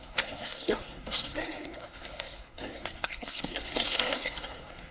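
Water poured from a small metal jug splashing into a cupped hand and dripping, in uneven spurts with small clicks.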